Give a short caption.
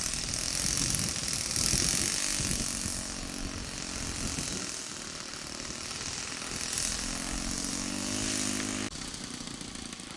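Saito four-stroke glow engine of a radio-controlled model plane running at low throttle as it taxis on grass, its pitch rising and falling with throttle changes.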